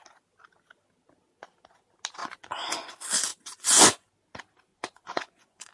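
Plastic blister packaging being crackled and pulled open by hand: scattered clicks and crinkles, a longer run of crackling about two and a half seconds in, and the loudest crack about four seconds in.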